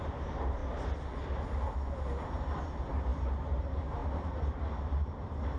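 Budapest Metro Yellow Line train heard from inside the car while it runs, a loud steady rumble with a heavy low drone. The ride is noisy and bumpy.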